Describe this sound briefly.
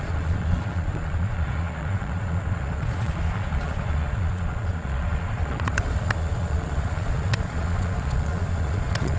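Steady outdoor rumble and hiss, heaviest in the low end.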